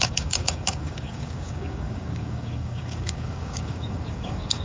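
A quick run of sharp metallic clicks, about five in under a second, then a single click near the end. They are most likely the folding knife's steel blade tapping on the concrete.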